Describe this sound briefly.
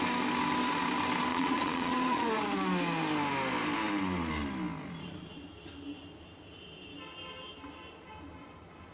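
A Preethi mixer grinder grinding coconut-tomato chutney. After a few light knocks as the jar is set in place.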